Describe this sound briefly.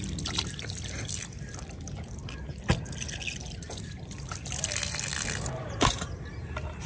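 A thin stream of water poured over a fish, trickling and dripping, while a knife scrapes along it in small clicks.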